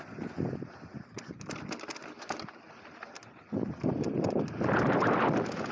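Mountain bike riding down a dirt bike-park trail: tyres rumbling over loose dirt and gravel, with the frame and chain rattling in short clicks. The rush eases off for a few seconds and swells again about three and a half seconds in.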